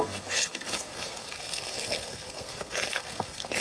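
A few light clicks and knocks of a metal pan and utensil being handled on a wooden table, four sharp ones spread out over the few seconds.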